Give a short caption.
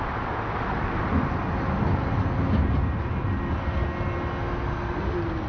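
Steady low rumble and outdoor noise around the Super Loop ride car stopped in its station.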